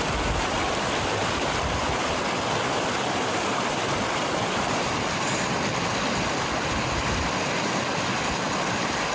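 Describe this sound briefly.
Shallow mountain creek rushing and splashing over rocks in small rapids, a steady even rush of water.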